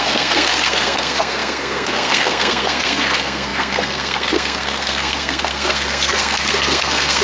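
Hooked trout thrashing and splashing at the surface of a creek, a run of short splashes over the steady rush of flowing water, with one louder sharp splash about halfway through.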